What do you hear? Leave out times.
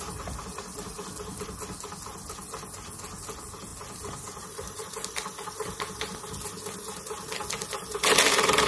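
Retrol miniature steam engine running steadily, with a fast, even clatter from its piston, valve gear and flywheel.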